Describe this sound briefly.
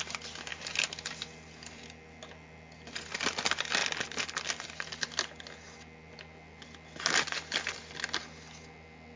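Plastic and paper bags crinkling as they are handled, in several short spells, while cornmeal is poured from its paper bag into a glass measuring cup.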